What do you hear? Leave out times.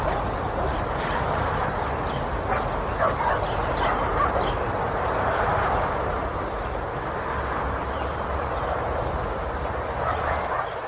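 Old-style scythe swishing through alfalfa under a steady low rumble and rushing noise.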